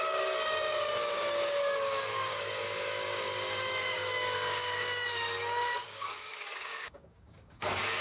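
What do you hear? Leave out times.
Handheld electric planer running over pallet-wood boards in three passes, its whine sinking slowly in pitch during each pass.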